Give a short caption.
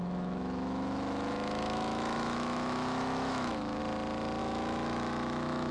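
Ram 1500 TRX's supercharged 6.2-litre V8 accelerating hard.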